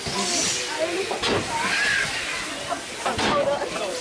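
Steam yacht swing-boat ride in motion: loud hissing rushes about two seconds apart, at about one and a half seconds in and again near the end, with people's voices underneath.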